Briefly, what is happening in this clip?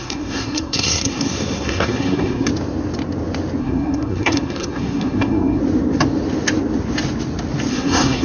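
Scraping, rubbing and scattered sharp clicks of hands and tools working in a car's engine bay, over a steady low hum.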